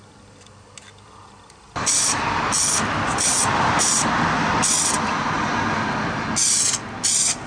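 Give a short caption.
A utility knife blade trimming a small plastic part, giving a few faint sharp clicks.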